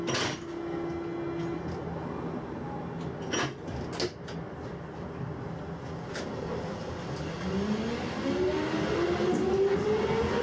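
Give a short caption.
Berlin U-Bahn GI/1E train pulling away from a station, heard from the driver's cab.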